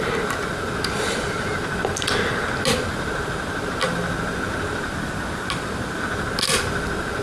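Sparse, faint metallic clicks of a hook pick and tension wrench working the pins of a euro-profile pin-tumbler cylinder held in false set, loudest a sharp double click near the end. A faint steady high whine runs underneath.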